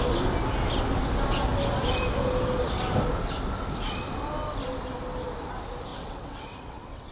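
Outdoor ambience of small birds chirping repeatedly over a low background rumble, fading out steadily.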